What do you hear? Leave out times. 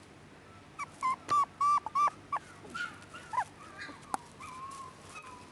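Shiba Inu puppy, about five weeks old, whimpering.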